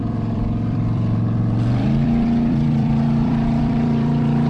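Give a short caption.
Formula Offroad buggy engine revving hard as the buggy climbs a steep dirt slope on paddle tyres. The revs swing up and down over and over, and the sound turns harsher.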